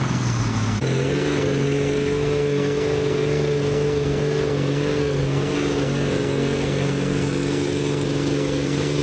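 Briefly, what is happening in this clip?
Pulling tractor's diesel engine held at high revs under full load as it drags a weight-transfer sled.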